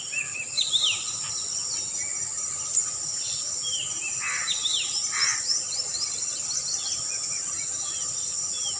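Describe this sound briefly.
Outdoor evening ambience: a steady high-pitched insect drone, with birds giving clusters of short, downward-sweeping chirps again and again.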